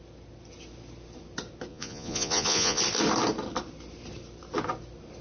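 Velcro tearing apart as a plastic toy ear of corn is split into halves: a rapid crackling rip lasting about two seconds, with a few light plastic clicks before and after.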